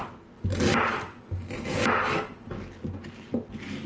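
Chef's knife slicing through a peeled onion on a wooden cutting board: slow cuts about a second apart, each a crisp crunch through the onion's layers onto the board.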